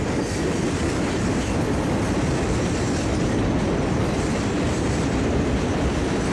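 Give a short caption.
Freight train cars rolling past: a steady, loud noise of steel wheels running on the rails, even throughout.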